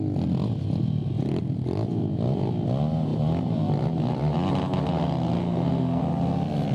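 Several small pit bike engines revving together, their pitches rising and falling and overlapping as the bikes accelerate away across rough grass.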